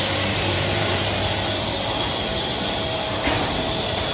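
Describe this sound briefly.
PUR glue rolling production line running: a steady machine hum with a low drone and a steady mid-pitched tone.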